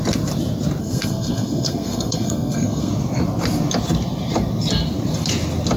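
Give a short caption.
Scattered light clicks and knocks, about a dozen at irregular times, from the plastic and metal parts of a 1997 Ford Windstar steering column being handled and worked loose by hand, over a steady low hum.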